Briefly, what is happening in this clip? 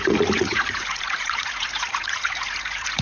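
Hands rummaging through plastic ball-pit balls and crumbling kinetic sand.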